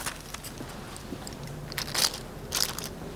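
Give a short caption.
Aluminium highlighting foil crinkling as it is folded and handled, in an irregular run of short crackles.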